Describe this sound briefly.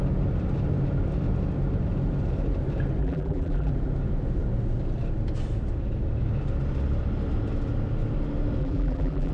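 MAN truck's diesel engine running steadily under way, a constant low drone with road and tyre noise over a wet road surface.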